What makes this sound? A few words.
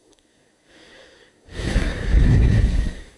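breath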